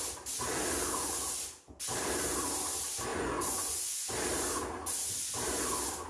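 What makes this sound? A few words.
paint sprayer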